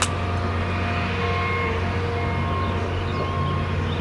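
A heavy engine running steadily with a low hum, and one sharp click about a quarter second in.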